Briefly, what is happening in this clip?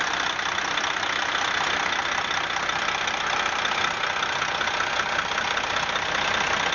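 Detroit Diesel Series 60 12.7-litre inline-six diesel engine of a Freightliner ST120 semi truck idling steadily.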